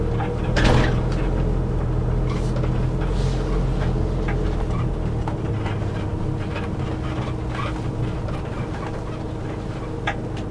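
Steady low hum of a Ford Transit-based motorhome rolling slowly at low speed, heard from inside the cab, with a few short clicks along the way, the strongest about half a second in.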